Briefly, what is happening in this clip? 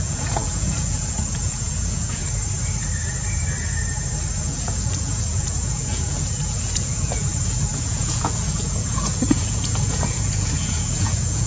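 Steady high-pitched drone of an insect chorus, over a low background rumble, with a few light scattered clicks.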